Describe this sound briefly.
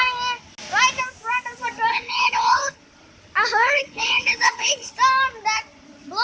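A child's high-pitched voice talking in quick bursts, with a faint steady hiss of heavy rain beneath it in the pauses.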